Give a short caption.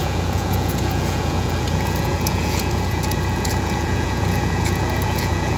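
Steady low mechanical hum with a constant background noise.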